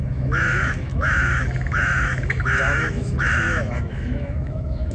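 A bird cawing five times in an even series, each call short and alike, over a steady low background hum.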